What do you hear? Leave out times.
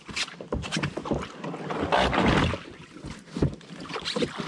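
Solo Old Town Pack canoe being loaded and put in the water: irregular knocks of gear and paddle against the hull, with water splashing.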